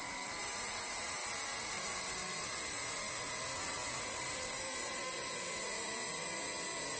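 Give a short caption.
Heavily effect-processed, distorted audio: a steady, dense rushing noise with a thin high whine held throughout.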